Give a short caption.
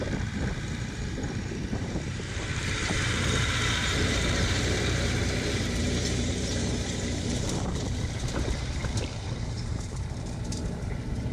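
Leyland 272 tractor's four-cylinder diesel engine running steadily at working speed while it pulls a hay rake.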